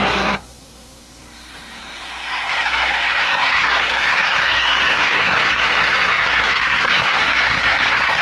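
A theme tune ends with a rising sweep less than half a second in. After a brief lull, applause builds up and then goes on steadily.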